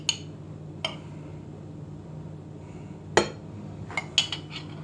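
A metal spoon clinking against a glass jar and a plate while ketchup is spooned out: a few separate clinks in the first second, a sharper one past the middle, and a quick run of clinks near the end.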